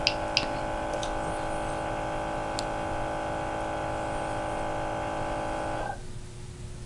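Trak-It IIIa gas detector during its auto-zero: a quick run of short high beeps, about five a second, that stops about half a second in. Under them is a faint steady hum of the detector's sampling pump, which cuts off about six seconds in.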